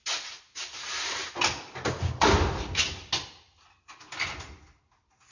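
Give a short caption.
Metal tool chest drawer sliding and tools clattering as someone rummages for a tool: a run of scrapes and knocks.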